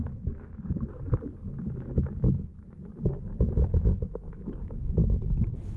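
Muffled water sloshing and bubbling with irregular low thumps and knocks, heard from a camera held under the water surface as a released bream kicks away. About five and a half seconds in, the camera comes out of the water and the sound opens up to an airy hiss.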